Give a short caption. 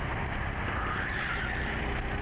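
Racing kart engine running hard on track, its pitch rising and falling as the driver accelerates out of and lifts into the corners, under a steady low wind rumble on the onboard microphone.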